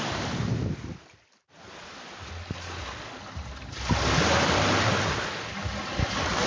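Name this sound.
waves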